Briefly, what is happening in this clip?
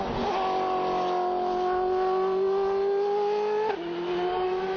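2006 Mercedes-AMG DTM race car's 4-litre V8 engine under hard acceleration. The pitch climbs steadily through each gear and drops sharply at each upshift, several times over.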